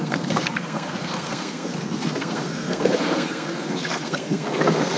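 Water splashing and lapping around an inflatable rowboat as it is rowed in toward the bank, with a few light knocks.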